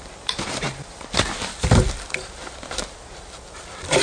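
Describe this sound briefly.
Woodworking on a log: rhythmic saw strokes scraping through the wood.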